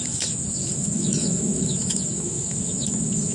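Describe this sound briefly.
Steady high-pitched drone of crickets or other insects.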